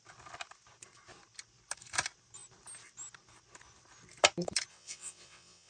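Small clicks, ticks and scrapes of a hand screwdriver working the screws of a portable speaker's driver frame into its plastic housing. There is a sharper click about two seconds in and the loudest knocks about four and a half seconds in.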